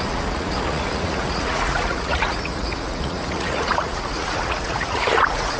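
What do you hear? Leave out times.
Sea water lapping and splashing in small waves, a steady wash broken by many short gurgling splashes.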